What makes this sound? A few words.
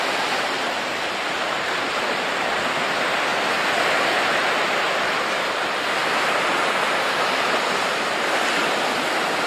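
waves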